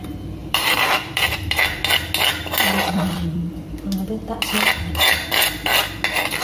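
Metal spoon scraping a wet chili sauce out of an earthenware bowl and clinking against a stainless steel bowl: repeated scrapes and taps in two spells, with a last tap near the end.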